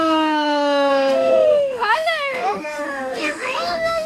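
Several children's voices holding one long drawn-out shout together that falls slightly in pitch, then breaking about two seconds in into short, overlapping excited whoops and yells.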